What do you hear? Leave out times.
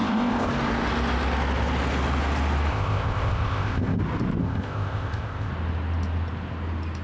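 Stadler GTW diesel train's running noise carrying on loudly just after it has cleared the crossing.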